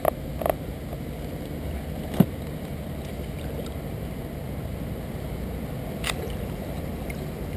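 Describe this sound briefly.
Steady low rumble of water and wind around a small open boat on a river, with a few short knocks and clicks.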